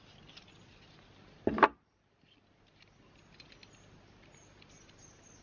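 A gas canister stove being taken apart: one short loud knock about one and a half seconds in, as the fuel canister is set down on the wooden table, then faint small metal clicks as the Kovea burner's legs are folded.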